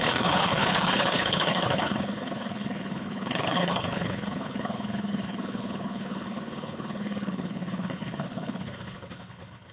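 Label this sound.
go-kart engine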